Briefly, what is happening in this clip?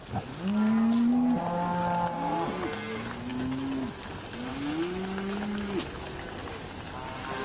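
A herd of beef cattle mooing on the move, one long call after another, about eight or nine moos, some of them overlapping from different animals.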